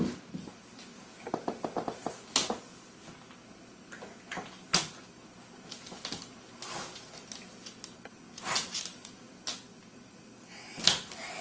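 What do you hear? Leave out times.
Irregular clicks and knocks on a hardwood floor: a dog's claws scrabbling and plastic toys clattering as a dog and a baby tussle over a toy.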